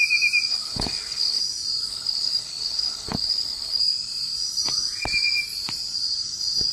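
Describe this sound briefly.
Night chorus of crickets and other insects.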